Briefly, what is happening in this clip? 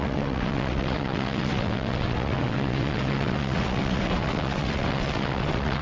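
Motorcycle riding at road speed: heavy wind rushing over the action camera's microphone, with the engine's low hum underneath shifting in pitch now and then.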